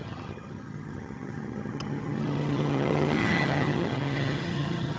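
A motor vehicle's engine passing by: it grows louder, peaks about three seconds in, then drops a little in pitch and fades.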